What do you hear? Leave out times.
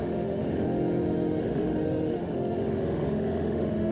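Small engine of a moped or motorised bike running under way.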